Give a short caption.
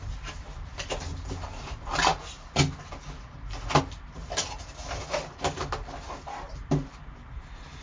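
Cardboard trading-card box being opened and handled: cardboard and a plastic tray insert rubbing and scraping, with about five sharp knocks and taps along the way.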